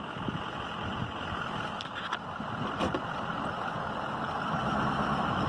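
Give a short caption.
Pickup truck's engine and tyre noise, heard from inside the cab with the window down as the truck drives slowly. The rumble grows steadily louder.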